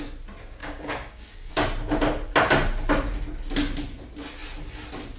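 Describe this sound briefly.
Irregular clicks, knocks and rattles of hands working at the cover of an overhead light fixture.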